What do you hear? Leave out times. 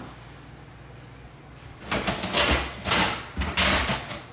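Knocks and clatter of plastic refrigerator shelves, bins and food containers being lifted out and set down, as the fridge is emptied to reach the evaporator coils. It comes as a handful of separate thuds.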